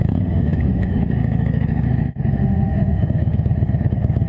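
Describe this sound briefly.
Harley-Davidson Dyna Wide Glide's V-twin engine running loud as the motorcycle rides along, picked up right beside the engine.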